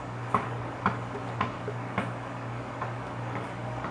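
Basketball being dribbled: about six bounces, roughly two a second, the last two fainter. A steady low hum runs underneath.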